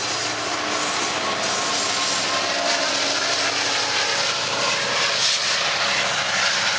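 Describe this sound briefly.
Loaded coal train rolling by close at hand, with a steady rush of steel wheels on the rails under the hopper cars.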